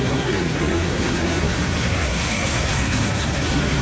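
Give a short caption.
Freight cars of a passing freight train rolling by at speed: a steady, loud rolling noise of steel wheels on the rails.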